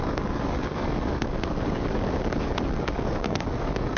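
Steady rush of wind over a rider's microphone on a KTM Duke 250 motorcycle at speed, with the bike's engine and road noise underneath, and scattered sharp clicks.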